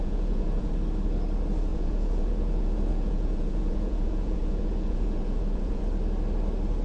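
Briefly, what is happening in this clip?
Hong Kong double-decker tram standing at a junction with a steady low electrical hum.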